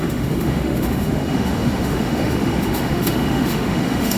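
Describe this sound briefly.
Steady low rumble of ocean surf breaking on a beach.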